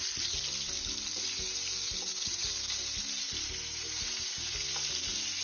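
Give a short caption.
Marinated eggplant (brinjal) wedges shallow-frying in hot oil in a non-stick pan, giving a steady sizzle.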